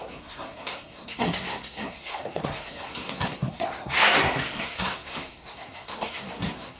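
Dogs eating from metal bowls: irregular chewing and licking, with small clicks and knocks against the bowls and a louder stretch about four seconds in.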